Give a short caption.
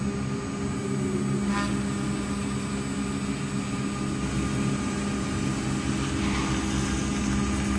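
Water-cooled CNC router spindle milling an aluminium sheet, running steadily with a pitched hum over the noise of the cutter.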